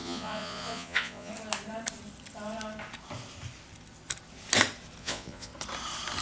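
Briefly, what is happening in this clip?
Plastic opening pick scraping along the edge of a Meizu M8c's plastic back cover, with a string of sharp, irregular clicks as the cover's clips snap free.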